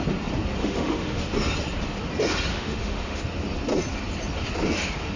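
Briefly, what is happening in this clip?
Passenger train coach rolling slowly out of a station, heard from its open door.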